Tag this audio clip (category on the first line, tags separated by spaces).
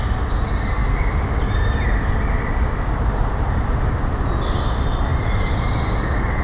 Soundscapes > Nature
natural-soundscape soundscape nature field-recording raspberry-pi phenological-recording meadow alice-holt-forest